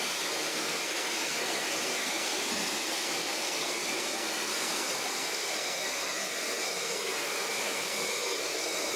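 Hand-held electric fogger's blower motor running steadily at full speed, misting disinfectant.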